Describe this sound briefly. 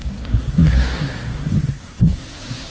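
Irregular dull low thumps picked up by a desk microphone.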